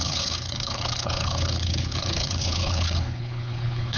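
Half-horsepower Harbor Freight wood lathe running, with a handheld turning tool cutting into a spinning 4x4 block: a steady hiss of shavings over the motor's hum. The cutting stops a little before three seconds in, and there is one more brief cut near the end.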